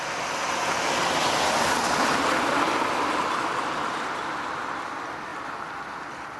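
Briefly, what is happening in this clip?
A car driving past close by.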